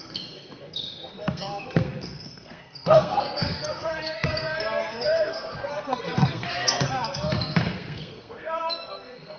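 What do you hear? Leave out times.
A basketball bouncing on a wooden court amid players' and spectators' shouts and calls, all echoing in a large sports hall.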